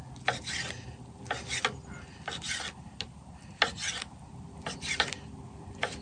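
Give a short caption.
A knife slicing through a rack of smoked St Louis-style pork ribs on a wooden cutting board: a faint, irregular run of short rasping cutting strokes.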